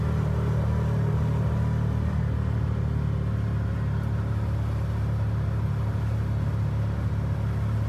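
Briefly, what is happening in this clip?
Side-by-side UTV engine running steadily while driving, with a drone of low tones.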